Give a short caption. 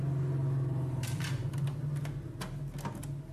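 Plastic reptile enclosures being lifted, shifted and set down by hand, giving a string of irregular sharp clicks and knocks of plastic on plastic, over a steady low hum.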